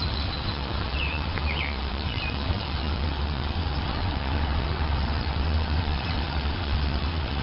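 Outdoor ambience: a steady low rumble, with a few faint, high bird chirps about one to one and a half seconds in.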